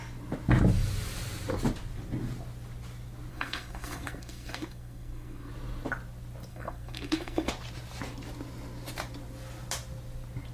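Cardboard trading-card boxes being handled and set down on a table: a knock about half a second in, then scattered light clicks and rustles.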